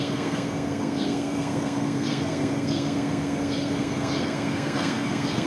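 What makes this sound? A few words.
bird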